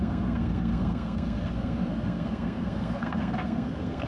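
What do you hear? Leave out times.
JCB backhoe loader's diesel engine running steadily as its front bucket pushes soil.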